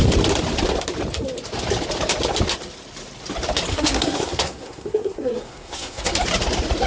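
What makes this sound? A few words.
pigeon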